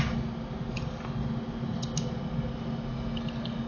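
A few faint clicks at a computer desk, two about a second in and two more about two seconds in, with lighter ticks near the end, over a steady low hum.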